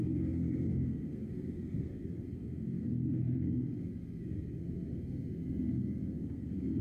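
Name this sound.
vehicle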